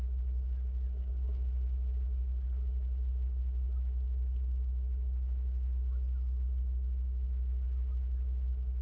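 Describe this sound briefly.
A boat engine running steadily at constant speed, giving a loud, even low drone.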